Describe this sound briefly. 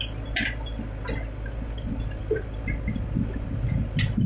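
Backhoe loader's diesel engine running with a steady low drone, while scattered knocks and clatters come from the rear bucket digging and dropping soil into a tractor trolley.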